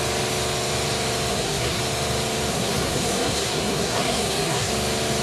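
High-pressure jet wash lance spraying a steady hissing jet of water, over the continuous hum and low pulsing of the wash pump.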